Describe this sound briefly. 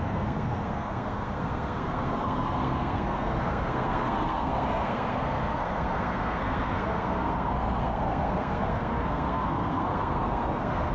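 Steady road and traffic noise heard while riding an electric scooter along a city road.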